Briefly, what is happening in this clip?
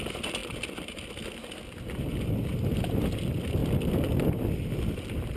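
Wind buffeting the microphone.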